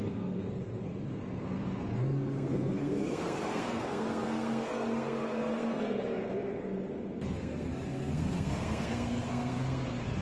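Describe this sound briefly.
Car engines revving up and down, their pitch rising and falling, as cars are driven through sliding turns.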